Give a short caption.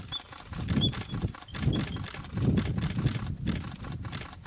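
Bald eagles calling during mating.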